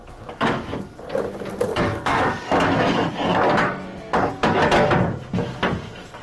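Aluminum belly skid plate knocking and clattering against a UTV's frame as it is pushed up and fitted into place by hand, a string of irregular loud knocks, some with a brief metallic ring.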